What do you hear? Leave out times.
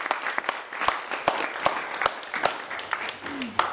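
A small audience clapping.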